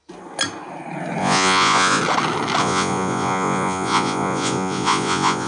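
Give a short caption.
Handheld butane torch: a few clicks as it is lit.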